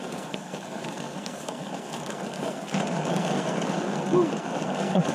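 Rain falling on a parked car's roof and windows, heard from inside the cabin: a steady hiss with scattered drop ticks, a little louder about halfway through.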